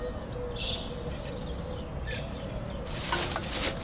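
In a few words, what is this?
birds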